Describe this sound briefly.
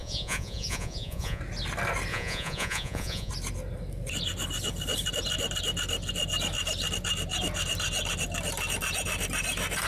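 A bare hacksaw blade, held in the hand, sawing back and forth through a copper water pipe in quick, rasping strokes.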